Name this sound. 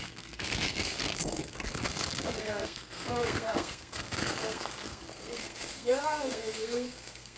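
plastic packaging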